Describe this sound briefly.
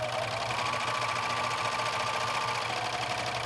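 Tacony Companion SergeMate 5040L serger running with no fabric fed.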